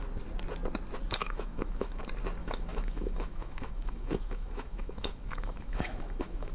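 Close-miked biting into and crunchy chewing of a chocolate-coated crispy bar: a steady stream of sharp, irregular crackles.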